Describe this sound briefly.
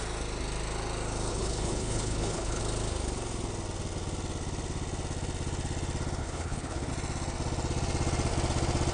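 Honda GX390 single-cylinder engine on a gas pressure washer running steadily after a carburetor repair that cured its no-start.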